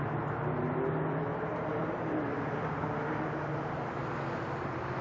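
Distant jet engines of a Boeing 767 climbing out after takeoff: a steady rumble with a few low humming tones that waver slightly in pitch.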